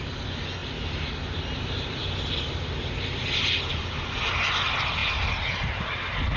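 Steady low engine rumble and drone, with a rushing hiss that swells about three seconds in and eases off near the end.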